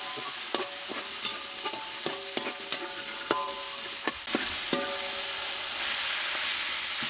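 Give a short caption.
Metal spatula stirring and scraping in a steel wok of frying garlic, with many sharp clicks as it strikes the wok and makes it ring.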